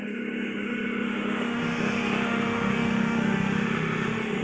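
A motor vehicle engine running steadily, growing louder over the first few seconds and easing off near the end, as a vehicle passing by.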